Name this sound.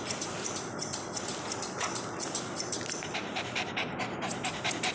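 grooming scissors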